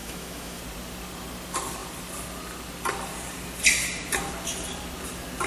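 Tennis ball being bounced and struck with rackets as a point is played: about five sharp knocks, the loudest about three and a half seconds in, over a low steady hiss.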